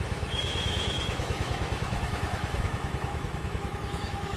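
A small engine running steadily nearby with a rapid, even low putter, with a short high whistle about half a second in.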